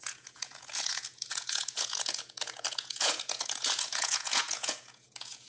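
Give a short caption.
Plastic packaging crinkling and crackling in irregular bursts as trading cards are handled and unpacked.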